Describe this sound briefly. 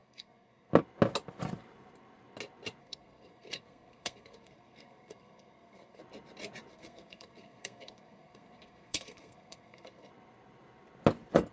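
Handling noise: irregular small clicks, taps and rubbing.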